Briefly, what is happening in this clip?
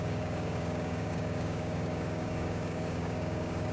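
Piper Archer's four-cylinder Lycoming engine and propeller droning steadily in flight, heard from inside the cabin.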